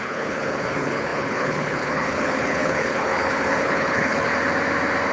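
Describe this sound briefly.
Exhaust of a Subaru GC8 Impreza with a 22B engine swap, its flat-four heard from a car driving alongside.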